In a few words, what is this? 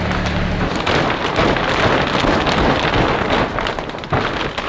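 scissor lift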